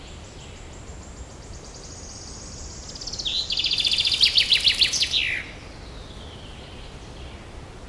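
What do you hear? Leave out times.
Outdoor nature ambience.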